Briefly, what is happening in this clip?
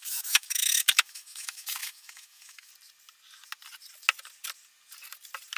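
Clicks, rattles and scrapes of screws and pine boards being handled, with a few short bursts of a Ridgid cordless drill driving Spax construction screws into the wood.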